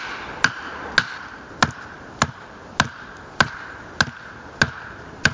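An axe head driving a hardwood stake into the ground: about ten evenly spaced sharp knocks, a little under two a second.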